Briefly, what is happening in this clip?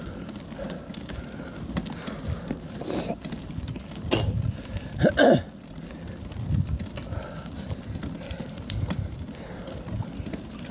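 Steady high-pitched insect chorus, a shrill drone in two pitches, with a few sharp knocks.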